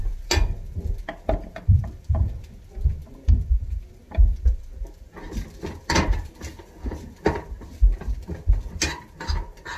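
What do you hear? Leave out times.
Food preparation at a kitchen counter: irregular knocks, taps and clatter of utensils and dishes.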